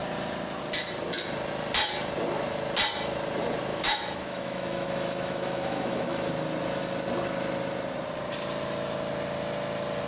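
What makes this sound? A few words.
hammer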